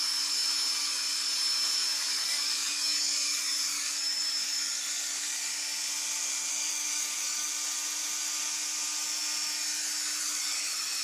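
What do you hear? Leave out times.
Dremel rotary tool running at its lowest speed with a steady whine, lightly grinding down raised gasket tabs on a chainsaw crankcase mating surface so it sits flat without an air leak.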